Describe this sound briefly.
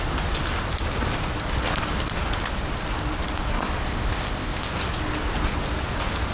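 Light, steady patter of falling precipitation in a snow-covered forest, with scattered sharp ticks.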